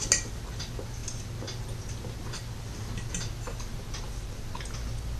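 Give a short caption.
Metal fork and knife clicking and scraping on a ceramic plate while cutting a pancake, a scatter of small irregular clicks over a faint low hum.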